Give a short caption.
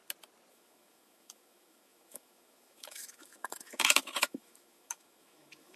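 A board holding a taped-down painting being slid and turned around on a tabletop.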